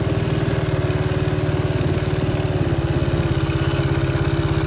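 Motorcycle engine running steadily, with even, rapid firing pulses.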